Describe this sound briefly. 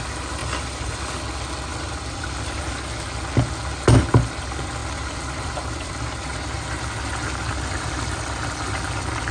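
Wooden spoon stirring bulgur pilaf in a pan, with a faint steady sizzle and a few light scrapes and clicks.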